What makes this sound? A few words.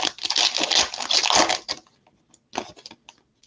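card pack wrapper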